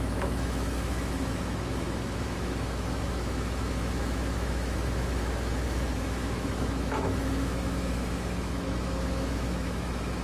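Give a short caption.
Case CX210D excavator's diesel engine running steadily at a low, even idle.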